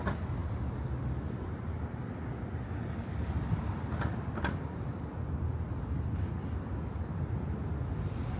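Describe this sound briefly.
Steady city street traffic.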